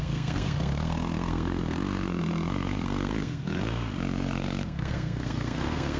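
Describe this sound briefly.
Racing quad (ATV) engines revving hard, the pitch rising and falling over and over as the riders work the throttle on the dirt trail.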